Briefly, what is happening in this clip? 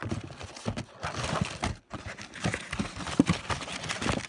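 Hands handling and opening a cardboard takeout box: a string of knocks, scrapes and rustles of the cardboard.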